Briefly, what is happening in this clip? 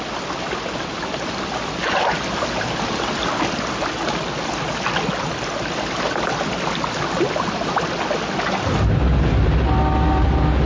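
Water splashing and sloshing as people and donkeys wade through a shallow river, with a scatter of sharper splashes from their steps.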